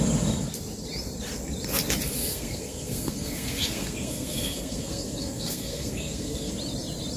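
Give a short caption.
Outdoor riverbank ambience.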